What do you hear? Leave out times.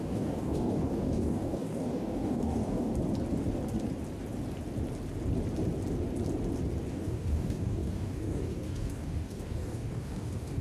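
Thunderstorm: rolling thunder rumbling over steady rain.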